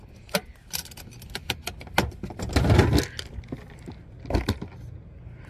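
Sharp clicks and rattles of a hard plastic DeWalt power-tool case being latched shut and handled, with a heavier thud about two and a half seconds in and another near four and a half seconds in as the loaded case is set down.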